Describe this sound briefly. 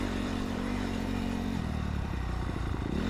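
2017 Honda CRF250R's single-cylinder four-stroke engine running as the bike is ridden, its pitch rising and falling with the throttle.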